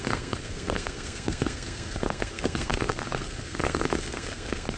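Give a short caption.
Heavy rain falling on an umbrella held over the microphone: a steady hiss with many irregular sharp taps of drops striking the canopy.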